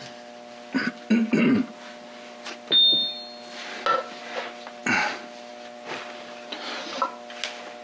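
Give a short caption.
Scattered knocks, clicks and scrapes of hands and an oil bottle working on the cast-iron body of a Brown & Sharpe dividing head while its oil holes are filled, over a steady hum.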